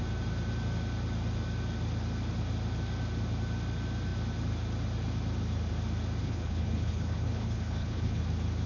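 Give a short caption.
Car engine idling steadily in the open engine bay with the air conditioning on maximum cooling.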